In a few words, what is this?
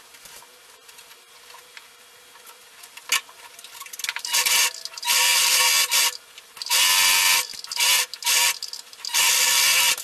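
sewing machine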